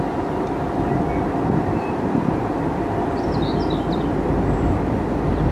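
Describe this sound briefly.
Steady low rumble of distant vehicles.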